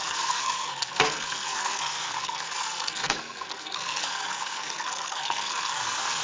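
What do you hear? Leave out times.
Kitchen faucet spray running steadily, the water falling onto a parrot and into a stainless steel sink.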